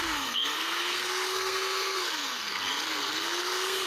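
Mosay 230-watt corded electric drill running with no load, a steady motor whine that sags in pitch and spins back up several times as the trigger is eased and squeezed. It runs properly: the drill is in working order.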